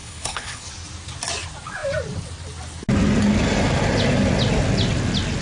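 A metal spatula clicks and scrapes against a wok of stir-frying beef and herbs. About three seconds in, the sound jumps to a much louder steady low rumble and hiss from the gas stove and frying pan. Over it comes a run of short, high, falling bird chirps, about two or three a second.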